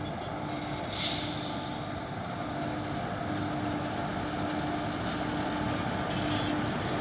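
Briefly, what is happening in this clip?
Freight train hauled by WAG-7 and WAG-9 electric locomotives passing, growing louder as the locomotives draw near, with the rumble of wheels and wagons and a low hum that keeps breaking off.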